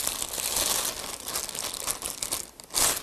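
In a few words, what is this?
plastic bag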